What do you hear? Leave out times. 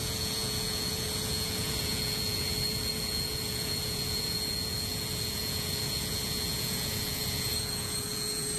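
HSD 120 mm ten-blade electric ducted fan with a 52-size, roughly 640 kV motor, run on a 12S battery and held at high throttle for a static thrust test.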